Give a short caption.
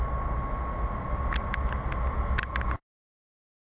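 Vossloh Euro 4000 (Renfe class 335) diesel locomotive hauling a freight train through the station at speed: a loud diesel rumble with a steady whine as it approaches and passes.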